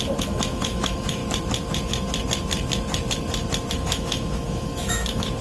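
Stainless-steel mesh sieve of flour being tapped by hand, a steady rhythmic patter of about five light taps a second. Near the end the rhythm breaks into a few irregular metal clicks as the sieve is lifted off the bowl.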